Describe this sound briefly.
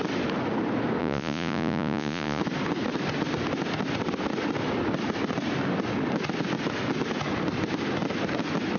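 Large aerial fireworks display at close range: a dense barrage of shell bursts and crackling stars, the bangs and crackle overlapping without a break.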